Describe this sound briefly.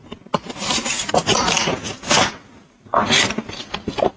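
Cardboard earphone box being opened by hand: a few soft taps and clicks.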